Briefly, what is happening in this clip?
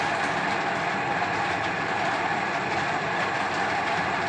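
Steady, even mechanical hum with a faint high whine.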